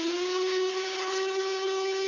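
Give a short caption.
Steam locomotive hissing steadily.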